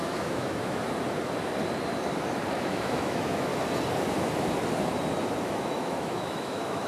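Steady wash of sea surf breaking on a sandy beach.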